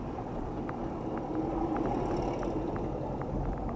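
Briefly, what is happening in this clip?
A car driving slowly over a rough, muddy dirt road, heard from inside the cabin. Engine and tyre noise make a steady low rumble, with frequent irregular small clicks and rattles.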